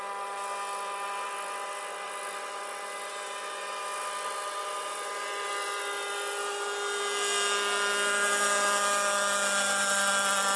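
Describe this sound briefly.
Combustion-engined RC scale model of a Sikorsky HO3S-1G helicopter in flight, its engine and rotor giving a steady, high-pitched buzz.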